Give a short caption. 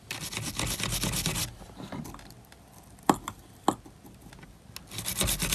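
A toothbrush scrubbing the motor inside a Sony WM-GX822 cassette Walkman.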